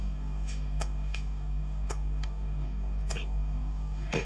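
Plastic squeeze bottle of sauce being squeezed over beef marrow bones: scattered soft clicks and sputters, with a sharper knock about four seconds in, over a steady low electrical hum.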